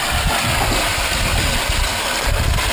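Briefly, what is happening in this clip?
Water rushing and gurgling along the hull of a sailboat under way, heard from inside the cabin.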